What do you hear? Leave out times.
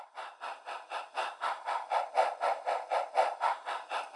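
Steam locomotive chuffing from a SoundTraxx Econami sound decoder, played through a small speaker seated in a 3D-printed baffle.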